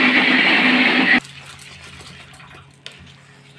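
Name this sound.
mixer grinder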